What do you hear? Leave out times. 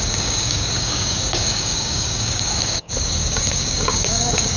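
Steady high chorus of crickets, with scattered sharp pops and crackles from the wood fire burning under the pan.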